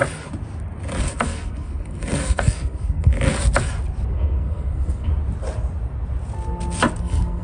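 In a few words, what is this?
water, knife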